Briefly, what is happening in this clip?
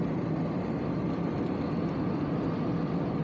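Steady cabin noise of a twin-engine jet airliner in cruise: jet engines and air rushing past the fuselage, an even low noise with no change.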